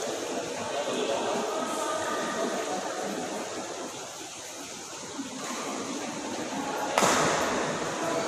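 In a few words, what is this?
badminton racket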